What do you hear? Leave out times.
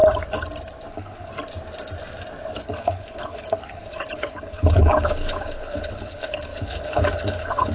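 Water heard through a diver's underwater camera as a spearfisher swims up from the bottom.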